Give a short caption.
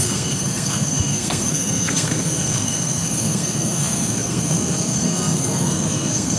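Insects calling on a mountainside: a steady high-pitched buzz that does not let up.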